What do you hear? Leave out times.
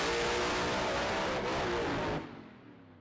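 Supercharged 521 ci BAE Hemi drag engine on methanol, very loud at full throttle with its pitch falling.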